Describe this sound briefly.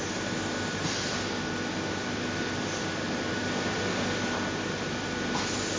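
Pneumatic valve grinder running on a large marine exhaust valve: a steady compressed-air hiss with a faint steady whine.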